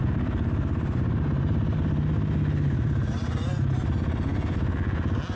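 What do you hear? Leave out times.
Motocross dirt bike engine running hard on the track, its pitch rising and falling over and over as the rider goes on and off the throttle and through the gears.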